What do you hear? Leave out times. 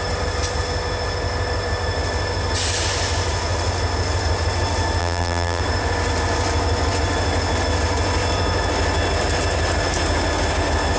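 CSX EMD four-axle diesel locomotives (GP40-2s and a GP38-2) rolling slowly past, their engines giving a steady low rumble, with steady squealing from the wheels on the rails.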